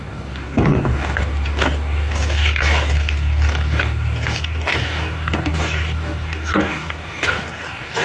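Scattered light knocks and rustles of people moving about and handling parts inside an old car, over a low steady hum.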